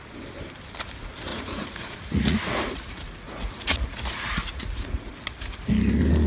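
Pigs grunting low: three short grunts spread across the moment. Scattered light ticks of trotters and rustling on grass fall between them.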